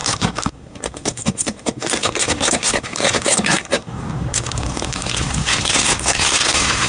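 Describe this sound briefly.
Hands squeezing, stretching and kneading sticky slime, making a dense run of wet crackles, pops and tearing clicks.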